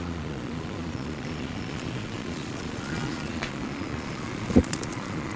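Steady low rumble of distant road traffic, with one brief thump about four and a half seconds in.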